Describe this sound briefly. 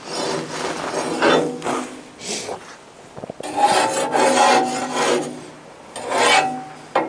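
Metal scraper rod rasping up and down inside the heat exchanger tubes of a Central Boiler Classic Edge 350 outdoor wood boiler, scraping off buildup. It comes in short spells of strokes.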